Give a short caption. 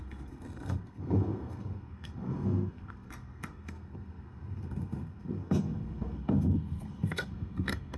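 Metal twist-off lids being screwed onto filled glass jars: many short clicks and rubbing scrapes as the lids turn, with glass jars knocking on a wooden table.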